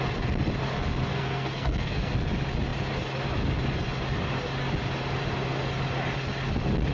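Airport ramp machinery running steadily: a constant low hum under an even rushing noise.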